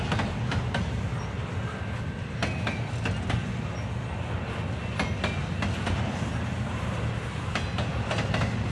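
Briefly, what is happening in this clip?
Double-stack intermodal container train rolling slowly past: a steady rumble with irregular clicks and clanks from the wheels and cars, and short high squeals.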